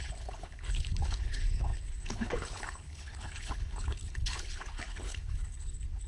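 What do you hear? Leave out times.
Bare feet squelching and sucking through soft wet mud in irregular steps, over a steady low rumble.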